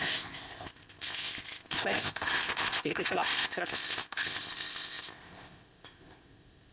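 Steel wire brush scrubbing thin E6010 slag off a fresh butt-joint weld on steel plate, in quick scratchy strokes with short gaps; the scrubbing stops about five and a half seconds in.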